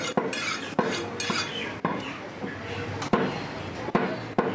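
A large butcher's knife chopping beef on a thick wooden chopping block: sharp chops about every half second, with a short pause a little past the middle.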